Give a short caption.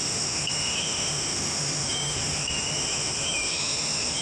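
A steady, high-pitched insect chorus, like trilling crickets, with scattered short bird chirps throughout.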